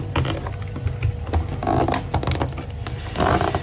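Snap-off utility knife slitting the seal of a cardboard box, with the box being handled: a run of small irregular clicks and scratches, with two louder scraping rustles about two seconds in and near the end.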